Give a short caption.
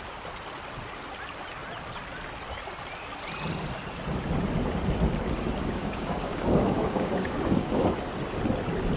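Background ambience of steady rain with low rumbles of thunder.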